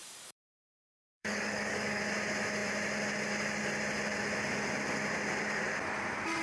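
Diesel locomotive engine running steadily at idle, a constant drone with a steady low hum. It starts abruptly after a moment of silence, and a short higher tone sounds near the end.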